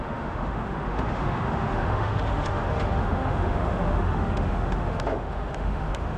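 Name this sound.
car blower fan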